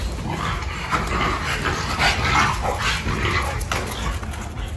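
American Bully dogs play-fighting, making rough, irregular dog noises in short bursts as they wrestle.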